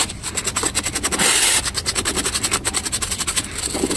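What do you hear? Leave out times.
Aerosol cleaner spray can hissing in two short loud bursts, between stretches of fainter hiss and a rapid run of short scratchy pulses.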